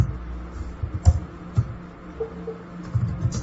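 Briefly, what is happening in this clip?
Computer keyboard typing.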